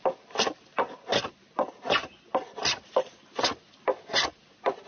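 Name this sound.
hand saw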